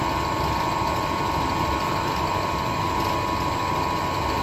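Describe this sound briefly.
Hydraulic pump motor of a concrete compression testing machine running steadily, with a constant whine over a low hum, while the ram closes on the cube and no load has built up yet.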